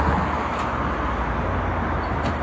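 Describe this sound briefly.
Diesel locomotive approaching and passing close beneath.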